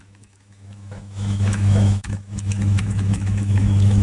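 Computer keyboard keys clicking as code is typed, a few scattered keystrokes. A steady low hum sets in about one and a half seconds in and runs under them.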